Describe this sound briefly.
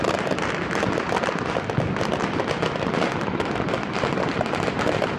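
Many fireworks and firecrackers going off at once, their pops and crackles merging into a steady, dense din with no pauses.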